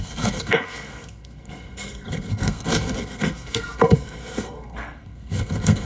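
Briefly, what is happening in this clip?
Chef's knife cutting a pineapple on a wooden cutting board.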